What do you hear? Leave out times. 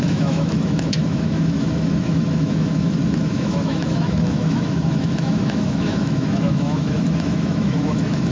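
Passenger train running at speed, heard from inside the carriage: a steady low rumble of wheels and running gear.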